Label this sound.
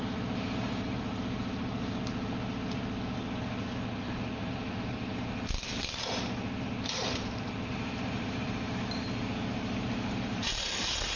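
air tool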